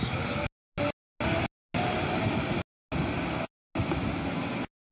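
JCB 3DX backhoe loader's diesel engine running as the machine drives, a steady noisy sound that cuts out to dead silence several times, roughly once a second, in short gaps.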